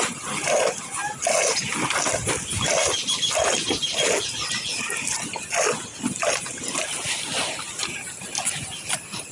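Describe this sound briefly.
Cow being milked by hand.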